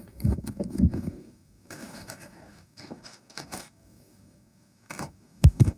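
Handling noise from a phone being carried and moved: rustles, scrapes and scratches with a few dull thumps, and one sharp knock near the end, the loudest sound.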